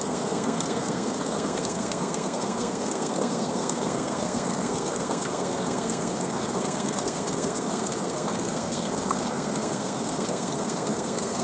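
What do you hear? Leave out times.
Water trickling and dripping from icicles over rock at a partly frozen spring: a steady trickle with many small drip ticks.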